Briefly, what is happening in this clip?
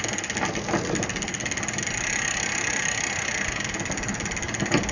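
A bicycle chain running over the rear cassette and derailleur as the pedals are turned by hand, a steady whir with scattered clicks and ratcheting as a new twist-grip shifter moves the chain from gear to gear during a shifting test.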